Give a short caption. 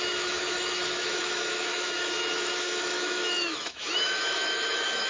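Hand-held electric power tool with a cutter bit, running at high speed with a steady whine while it grinds out the bores of a hard plastic carburetor spacer so they do not overlap the carburetor's outlets.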